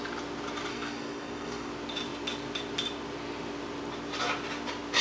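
Kitchen food-prep handling: a few light clinks of metal utensils against a plate about two seconds in, and a short, louder rustle near the end, over a steady low hum.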